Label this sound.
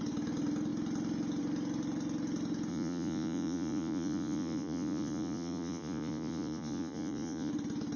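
car engine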